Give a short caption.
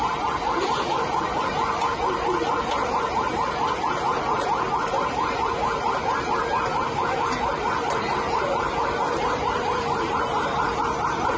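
Police vehicle siren in a fast yelp.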